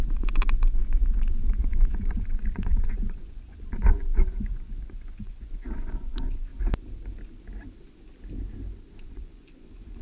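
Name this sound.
speargun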